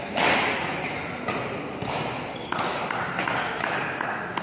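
Badminton play: a sharp racket hit on the shuttlecock shortly after the start, with an echoing tail, then a string of light sharp clicks and taps as play stops.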